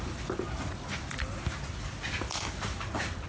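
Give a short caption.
Scattered light clicks and knocks of cordless power tools being handled.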